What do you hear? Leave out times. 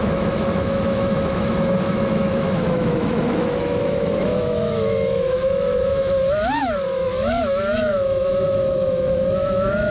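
Eachine Wizard X220 quadcopter's brushless motors and propellers whining steadily in flight, heard from the onboard camera.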